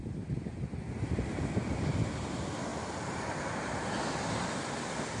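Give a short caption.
Rough sea surf breaking and rushing up a sandy beach, a steady loud wash of waves.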